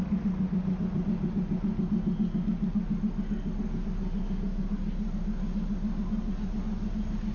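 Diesel railcar engine idling at the station with a steady low hum and a quick, even throb.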